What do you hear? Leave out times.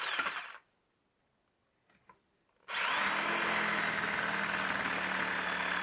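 Restored electric jigsaw cutting a laminated wooden board.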